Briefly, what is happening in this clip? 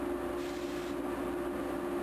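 Steady machine hum of trains at a railway station, a fixed low drone with higher steady tones over it, broken a few times by short hisses of air.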